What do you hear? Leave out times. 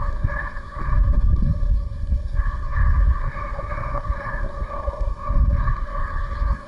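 A pack of young Walker hounds baying in overlapping, broken calls as they run a deer's trail, the sign that they are on the track.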